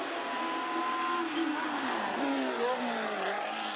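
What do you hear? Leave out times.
Historic Formula One racing engines running hard as cars accelerate and pass one after another.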